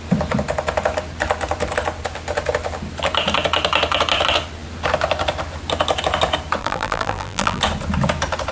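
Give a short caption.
Typing on a Realforce 10th Anniversary low-noise keyboard with Topre electrostatic-capacitive switches.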